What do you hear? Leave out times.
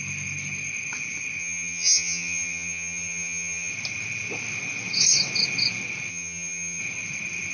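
Night-time chorus of crickets and other insects trilling steadily on two high pitches.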